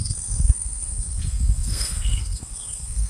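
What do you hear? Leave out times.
Steady high-pitched insect drone with scattered short bird chirps and calls.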